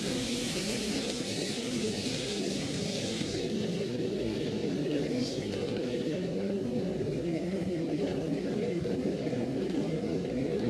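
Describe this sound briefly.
Steady loud rush of wind and tyre road noise from a car driving at expressway speed.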